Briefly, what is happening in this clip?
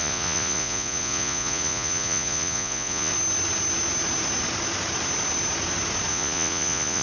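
Loud, steady din of a ship's engine room with a large marine diesel engine running, and a constant high-pitched whine over it.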